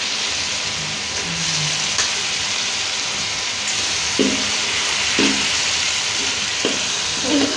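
Boiled white chickpeas hitting hot onion-tomato masala and oil in a wok, sizzling steadily as they are spooned in and stirred. Several light knocks of a steel spoon against the pan and bowl come in the second half.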